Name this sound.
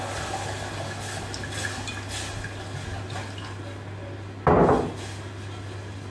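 pouring water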